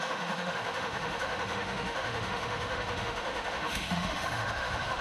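1974 Ford F-350's 390 V8 being cranked on the starter as it tries to start after years of sitting. The sound is loud and steady, with no break.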